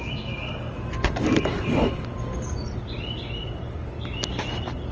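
Cut pieces of stained glass clicking and sliding on a gridded work surface as they are nudged into place, with a few sharp taps. Birds chirp repeatedly in the background over a low steady rumble.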